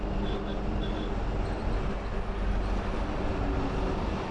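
Truck engine running steadily under road rumble, heard from inside the cab while driving.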